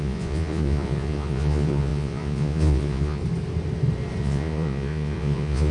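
Cabin noise of a Trolza-5265.00 Megapolis trolleybus on the move: a steady low rumble from the body and road with rattling and a faint steady high whine. Two sharp knocks come through, about halfway through and near the end.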